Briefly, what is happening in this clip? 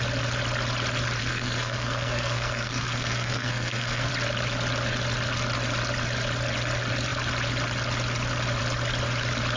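Steady, faint rush of moving water heard underwater in a koi pond, with a constant low hum beneath it.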